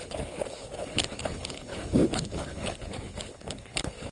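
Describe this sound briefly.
A runner's quick footfalls on a rocky dirt trail, with the rubbing and knocking of a body-worn camera, in sped-up footage.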